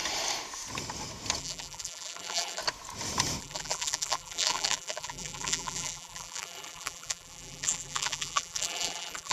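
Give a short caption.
Plastic clicks and rustling of wiring and dashboard trim as the climate control panel's M50 wiring connector is plugged in and the panel handled and pressed into the dash.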